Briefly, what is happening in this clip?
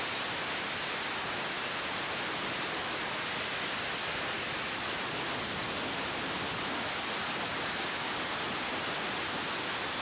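Freefall wind rushing over the camera's microphone: a loud, steady hiss that does not change.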